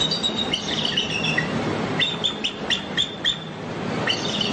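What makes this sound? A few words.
bird call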